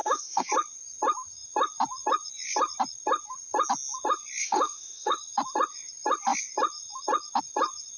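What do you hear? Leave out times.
White-breasted waterhen calling.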